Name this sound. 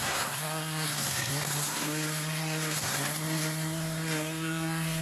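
string trimmer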